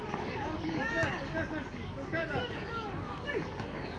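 Several voices of spectators and players calling and shouting over one another at a youth football match, with no single voice standing out. There is one sharp knock about a second in.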